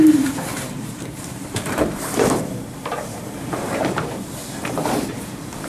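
Classroom room sound: a brief low murmured voice near the start, with scattered rustles and light knocks of people moving at their desks.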